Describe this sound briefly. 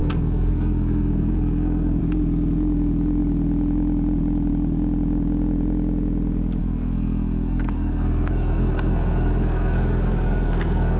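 2005 Suzuki GSX-R750 inline-four engine idling through an HR1 shorty slip-on exhaust.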